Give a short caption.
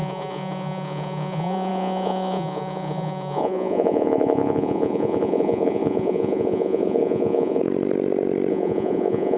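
Two-stroke Stihl chainsaw running at high revs while cutting through eucalyptus trunk wood. Its pitch sags and recovers several times as the bar is loaded in the cut.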